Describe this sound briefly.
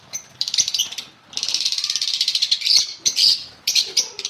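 A colony of lovebirds chattering.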